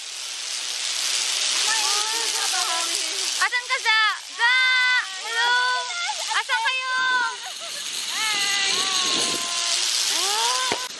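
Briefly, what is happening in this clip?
A woman's high, drawn-out squeals and excited exclamations on a sky-cycle ride along a cable, over a rushing hiss that swells and fades a few times.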